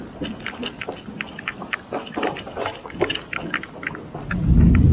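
Rain falling, with many sharp, irregular drop hits close by. About four and a half seconds in, a deep rumble of thunder starts and swells.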